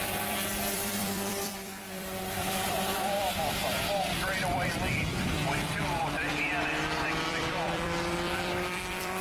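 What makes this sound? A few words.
race car engine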